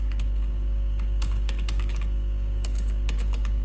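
Typing on a computer keyboard: irregular, quick key clicks over a steady low electrical hum.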